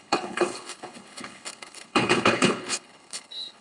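Wooden spatula stirring and scraping a tomato and pepper sofrito frying in a stainless steel pot, over a low sizzle. About two seconds in, a quick run of four or five sharp knocks of the spatula against the pot are the loudest sounds.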